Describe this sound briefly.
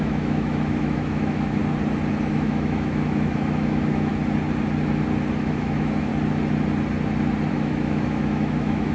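Steady, unchanging low mechanical hum made of a few even tones, the kind of sound a vehicle engine makes at idle.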